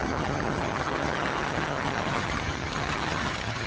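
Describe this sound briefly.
Wind rushing over the microphone of a moving motorcycle, with the bike's engine and road noise underneath.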